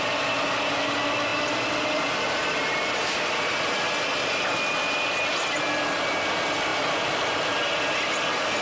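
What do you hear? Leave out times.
A bus heard from inside, driving along the O-Bahn concrete guided busway. It makes a steady running noise, with a whine that glides up and down in pitch as the bus speeds up and settles.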